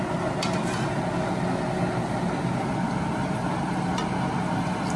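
Steady low hum of a running kitchen appliance, with a few faint clicks of a metal spoon against the pan and bowl as soup is scraped from a frying pan into a serving bowl.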